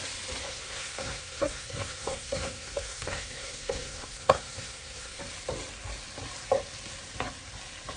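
Vegetables in tomato paste sautéing in a hot nonstick frying pan: a steady sizzle while a wooden spatula stirs and scrapes them, with irregular knocks of the spatula against the pan, two sharper ones about four and a half and six and a half seconds in.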